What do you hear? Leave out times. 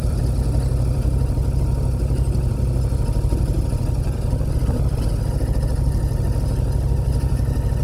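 Yamaha MT-07's 689 cc parallel-twin engine running at low speed in slow traffic. Its muffler has an almost 4-inch outlet and gives a steady, deep bass rumble with no big revs.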